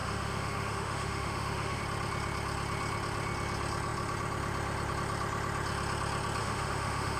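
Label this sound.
track loader engine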